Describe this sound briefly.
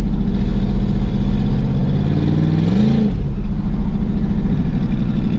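Turbocharged Hemi V8 of a street truck, heard from inside the cab while driving at low revs, with a steady note.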